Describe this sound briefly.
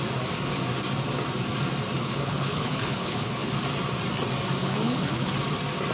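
Mushrooms and ground meat sizzling steadily in frying pans over a constant low hum.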